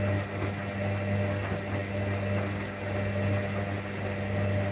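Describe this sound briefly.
Gorenje front-loading washing machine starting up with a click.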